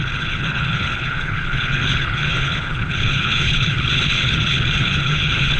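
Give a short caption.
Motorbike riding through city traffic: wind rushing over the microphone with the engine running underneath and a steady high whine.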